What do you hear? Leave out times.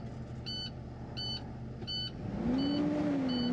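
Box truck diesel idling, heard from inside the cab.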